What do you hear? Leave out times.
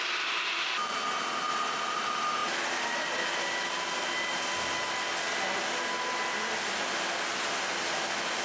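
Haas GR-510 CNC gantry router running.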